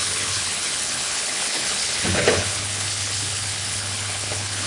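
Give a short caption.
Raw chicken pieces sizzling in hot oil in a kadai with onion and green chilli paste, being stirred with a spatula: a steady frying hiss.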